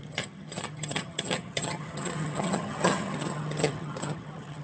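Light clicks and rustles from a paper carton being handled as corn flour is poured from it into a cup set in a steel bowl, over a low steady hum.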